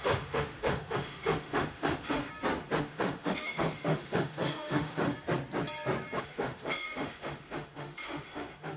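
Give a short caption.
Steam locomotive working.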